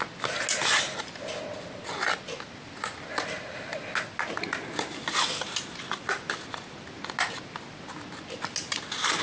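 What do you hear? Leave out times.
Paper handling: die-cut cardstock circles rustling and scraping on a craft mat.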